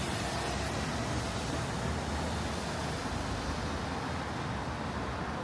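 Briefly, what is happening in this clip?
City street traffic on wet pavement.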